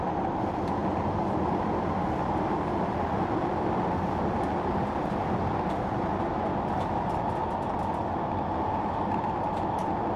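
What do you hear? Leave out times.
Singapore MRT electric train running at speed through a tunnel, heard from inside the carriage: a loud, steady rumble with a mid-pitched drone over it.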